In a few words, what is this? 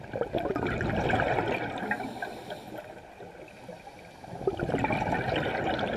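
scuba bubbles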